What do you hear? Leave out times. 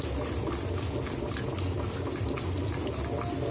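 Water pouring from the dispenser into a GE 15 kg top-load washing machine while its basket of wet towels turns, a steady splashing over the low hum of the machine's drive, during the washer's intermediate spin leading into the rinse fill.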